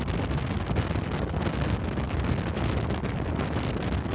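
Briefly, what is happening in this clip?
Wind buffeting the microphone over small waves breaking on the shore, a steady loud rush.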